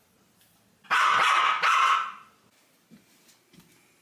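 A dog barking twice, two loud barks close together about a second in.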